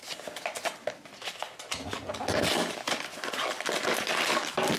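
Small cardboard blind box being torn open along its perforated flap and handled: scratchy tearing and crinkling in uneven bursts, loudest about two and a half seconds in.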